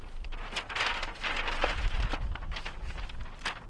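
Paper target rustling and crinkling in short irregular bursts as it is handled and pressed flat against a tyre, over a low rumble.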